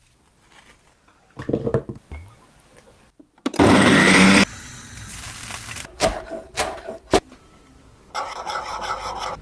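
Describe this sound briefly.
A string of short close-up handling and cooking noises: clicks, knocks and rustles.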